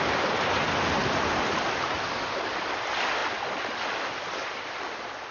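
Steady rushing wash of sea waves, slowly fading out.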